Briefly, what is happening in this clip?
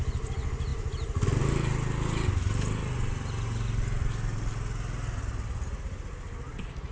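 Small scooter engine running as the rider pulls away and takes a right turn.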